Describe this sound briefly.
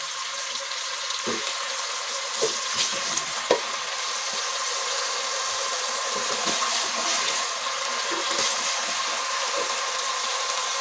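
Sliced onions sizzling in hot oil in a metal pot, stirred with a wooden spatula that knocks against the pot now and then.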